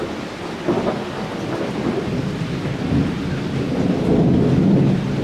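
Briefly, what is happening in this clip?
Thunder rumbling over the steady hiss of falling rain.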